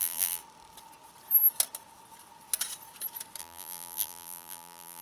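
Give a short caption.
Thin hinged metal panels of an Element 2.2 wood-burning stove clicking and clinking as they are handled and folded flat, with scattered scrapes and a paper towel rustling as it wipes them. The sound is a sparse string of sharp clicks with a few longer rustling stretches.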